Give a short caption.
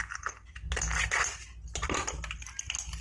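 Small clear plastic capsule cases holding glass marbles being handled and set down on a table: a run of light, irregular plastic clicks and taps, over a faint low hum.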